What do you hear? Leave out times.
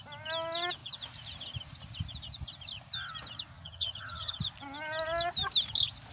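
Country chicken (nattu koli) chicks about two weeks old peeping continuously in short, high chirps, with a few lower rising calls among them.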